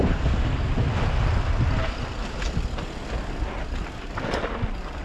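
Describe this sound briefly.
Wind buffeting a handlebar-mounted action camera's microphone as a mountain bike descends a gravel trail at speed, with tyre crunch and frequent knocks and rattles from the bike over bumps.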